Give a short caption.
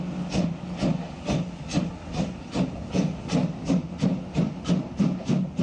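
German class 52 steam locomotive pulling away.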